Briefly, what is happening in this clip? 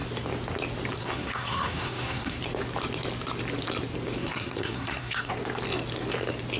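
Close-miked chewing of soft, cheese-covered chili fries: a steady run of irregular wet mouth clicks and smacks.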